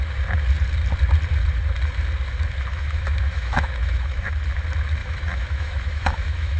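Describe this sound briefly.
Wind buffeting the microphone in a steady low rumble while a windsurf board planes over choppy sea, with water rushing past and frequent sharp knocks as the board hits the chop.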